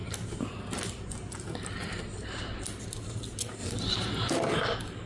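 A few faint clicks and taps of plastic action figures being handled, with a short, louder vocal sound about four and a half seconds in.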